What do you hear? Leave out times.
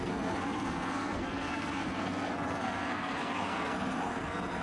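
NHIndustries NH90 military helicopter passing low overhead, its twin turboshaft engines and main rotor running loud and steady.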